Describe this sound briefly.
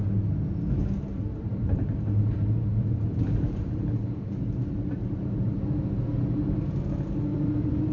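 Inside the passenger cabin of a single-deck Stagecoach bus on the move.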